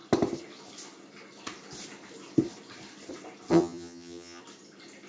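Rolling pin working dough on a stone countertop: a soft rolling rustle broken by several sharp knocks, the loudest right at the start and just before four seconds in.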